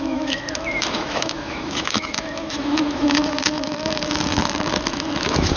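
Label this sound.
fire starting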